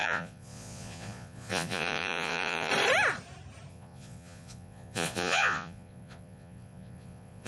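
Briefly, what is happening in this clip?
Cordless impact wrench running a socket on the engine mount bracket's nuts.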